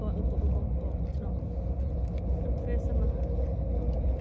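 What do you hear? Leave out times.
Steady low rumble of a moving train heard from inside the carriage, with a constant hum over it and a few faint clicks.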